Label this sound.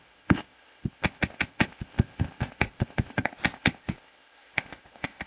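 knife chopping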